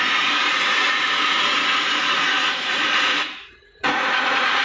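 Compressed-air siphon spray gun blasting cleaning fluid into a rear axle housing, a loud steady hiss. It shuts off about three and a half seconds in and starts again about half a second later, flushing iron dust out of the housing before the differential is refitted.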